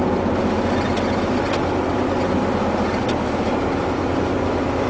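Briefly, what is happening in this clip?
Mercedes-Benz Actros 1848 truck heard from inside its cab while driving: the V6 diesel engine runs steadily under way, over road and tyre noise, with occasional faint clicks of cab rattles.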